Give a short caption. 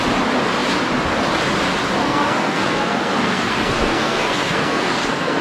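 Steady rushing of an underground river flowing through a cave.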